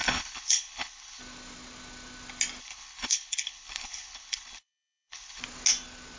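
About five sharp, irregularly spaced clicks from a swing-arm desk lamp being switched and handled to test its repaired LED bulb, over a faint steady hum.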